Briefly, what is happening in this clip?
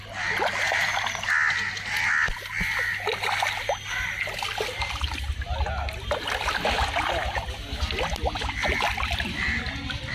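Fish splashing and sloshing at the surface of a pond near the bank, in irregular bursts, with a few bird calls over it.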